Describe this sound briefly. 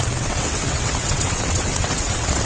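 Steady rain falling, with many separate drops ticking.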